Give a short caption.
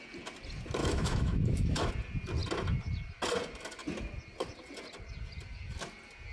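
Wooden concrete formwork being stripped: a run of knocks and wooden clatter as boards and timbers are pried loose.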